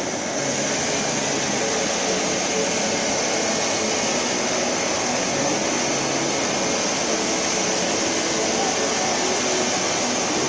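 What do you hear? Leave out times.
GLASSMAN vertical 5-axis CNC glass drilling, milling and grinding centre running, its spindle working glass under a spray of water coolant.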